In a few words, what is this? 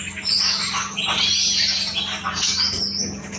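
bird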